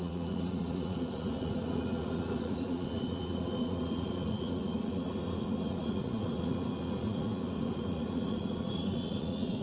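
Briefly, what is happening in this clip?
Jet airliner's engines heard from inside the passenger cabin, running loud and steady on the ground ahead of take-off.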